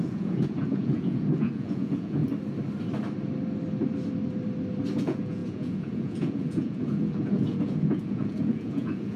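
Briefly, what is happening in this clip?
Bombardier M7A electric commuter train running: a steady rumble of wheels on rail, with frequent irregular clicks and clacks and a faint steady hum that comes and goes.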